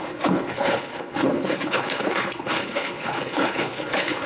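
A diffuser being unpacked from its molded paper-pulp packaging insert: scraping and rustling, with a handful of irregular knocks as the pieces are pulled apart.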